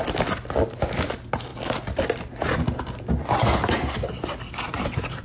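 Plastic wrapping and cardboard of a sports-card blaster box crinkling and tearing as it is opened, with two sharp snaps about three and a half seconds in.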